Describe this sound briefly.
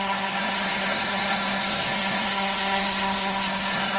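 Large-scale Vario Schweizer radio-controlled model helicopter, its engine and rotor running with a loud, even drone while it hovers low.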